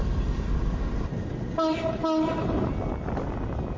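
Locomotive horn sounding two short blasts about two seconds in, over a steady low rumble.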